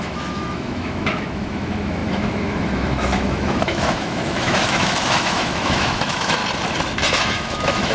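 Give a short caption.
Hydraulic excavator demolishing a wooden-framed building: its diesel engine runs steadily under irregular crashing and crunching of timber and debris as the structure is pulled down.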